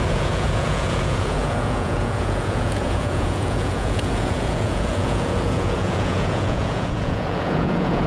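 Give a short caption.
Carrier Gemini heat pump outdoor unit running with a steady hum and whoosh from the compressor and fan, its outdoor coil heavily iced up.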